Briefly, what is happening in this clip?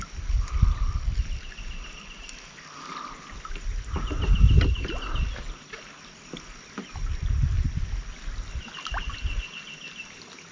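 Kayak on a river.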